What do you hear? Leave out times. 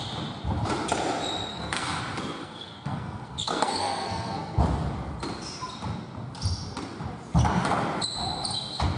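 Squash rally in a glass-backed court: the ball hitting rackets, walls and the floor, with many short high squeaks from shoes on the wooden floor and thudding footsteps.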